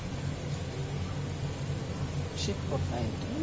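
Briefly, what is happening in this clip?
Low steady hum of a gas stove burner under a boiling pot of pulusu.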